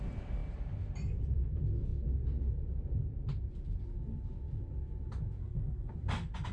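Passenger train running, heard from inside the carriage: a steady low rumble, with a few short clicks and a quick run of them near the end.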